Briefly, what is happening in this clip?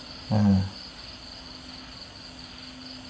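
Crickets trilling steadily at a high pitch in the background, with a faint steady low hum.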